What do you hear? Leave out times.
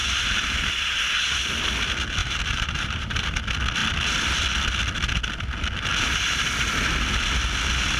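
Wind noise on a helmet-mounted action camera.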